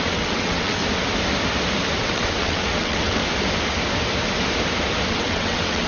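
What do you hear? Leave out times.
Water wall fountain: many thin streams of water falling down a wall and splashing into a basin, a steady, unbroken rushing.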